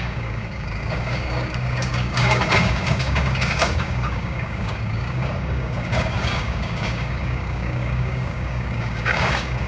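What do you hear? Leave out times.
Truck engine running steadily to work a truck-mounted grapple crane, with scrap metal from a dismantled old ZIL fire engine clanking and scraping now and then as the grapple picks it up and drops it into a container.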